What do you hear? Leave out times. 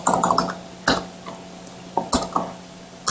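Computer keyboard typing, faint.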